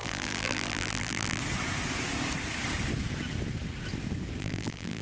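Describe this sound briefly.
Toyota Hilux 4WD crawling over rutted dirt.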